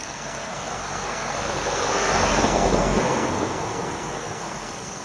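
A motor vehicle passing on the road: a rushing noise that swells to a peak about halfway through, then fades away.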